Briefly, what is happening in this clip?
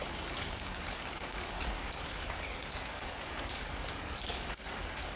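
Steady background hiss over a low rumble, with scattered sharp clicks.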